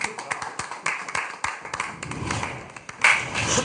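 A small group clapping their hands: a scattered round of claps that dies away about two seconds in, with voices breaking in after it.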